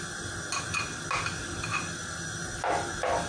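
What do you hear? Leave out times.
Sliced onions scraped from a glass bowl into a frying pan of warm oil with a plastic slotted spoon.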